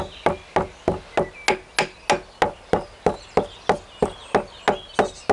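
A white pestle pounding herbs in a dark stone mortar: a steady run of sharp knocks, about three a second.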